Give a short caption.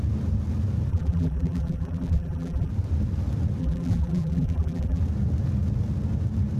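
Steady low rumble of a Toyota car driving on a rain-soaked road, heard from inside the cabin, with heavy rain on the car and the hiss of tyres on the wet surface.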